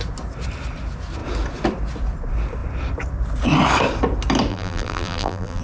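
Irregular metallic clicks, clinks and rubbing from a hand tool working a car's 17 mm seat-belt anchor bolt, with a few louder scrapes about four seconds in.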